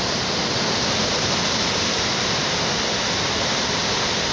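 Ocean surf breaking on a sandy beach: a steady rush of waves and foam.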